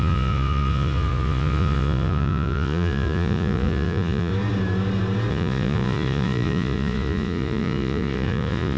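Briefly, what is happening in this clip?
Taiga Varyag 550 snowmobile's two-stroke engine running under way, its note wavering up and down with the throttle.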